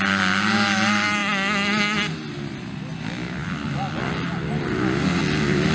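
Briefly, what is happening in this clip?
Motocross dirt bike engines revving hard, their pitch rising and falling with the throttle as the bikes race past, loud throughout.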